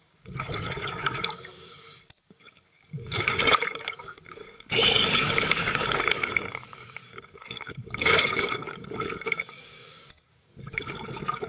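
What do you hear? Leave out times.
Scuba diver breathing underwater through a regulator.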